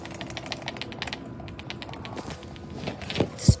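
Bop It toy spinning on a concrete floor, its plastic body ticking against the floor in quick, irregular clicks. A single heavy thump comes near the end.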